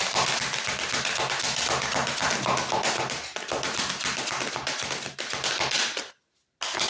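Osho Zen tarot deck being shuffled by hand: a fast, dense run of card flicks and taps for about seven seconds, then after a short pause a brief second run.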